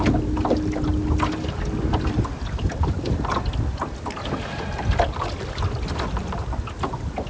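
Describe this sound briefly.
Small waves lapping against the hull of a small aluminum fishing boat, with light wind and scattered small clicks and knocks.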